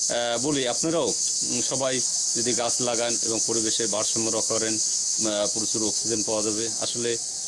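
Steady high-pitched insect chorus that runs without a break, with a man talking over it.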